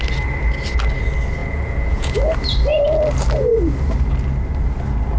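Pigeon cooing once, about two seconds in: a single call of about a second and a half that rises, holds and falls away.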